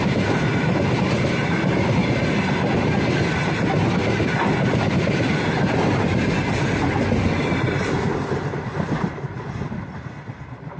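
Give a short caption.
Wheels of a long track-laying train's flatcars rolling past on the rails at close range.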